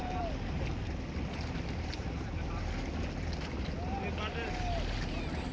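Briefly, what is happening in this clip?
Steady low rumble on the open water around an outrigger fishing boat, with distant shouted calls from the fishermen a few times.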